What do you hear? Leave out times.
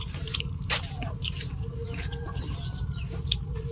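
Eating by hand: chewing and lip smacks, with wet rice and chicken curry squished between the fingers, in many short soft smacks and clicks.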